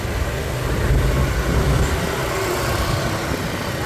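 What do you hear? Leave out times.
Motorbike running while riding along a street, with steady road and wind rumble and passing traffic.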